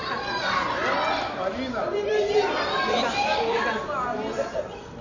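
Indistinct chatter: several voices talking over one another, fading somewhat near the end.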